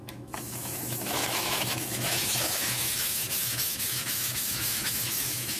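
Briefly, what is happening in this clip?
A hand rubbing and smoothing a layer of compressed charcoal into drawing paper: a steady, dry, scratchy rubbing.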